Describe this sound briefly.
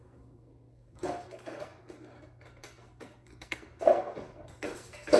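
Supplement bottles and small objects being handled.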